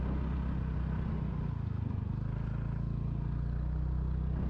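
Motorcycle engine running steadily as it is ridden, over a continuous rushing noise; the engine note shifts briefly about two seconds in.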